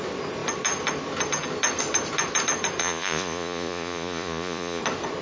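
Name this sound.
glass bottle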